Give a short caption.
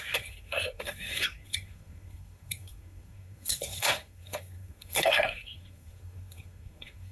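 Stainless steel bowl holding water and small catfish clinking and sloshing in several short clatters as it is handled.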